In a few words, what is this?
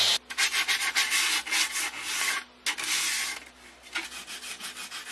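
sanding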